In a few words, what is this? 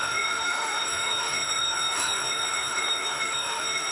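departure bell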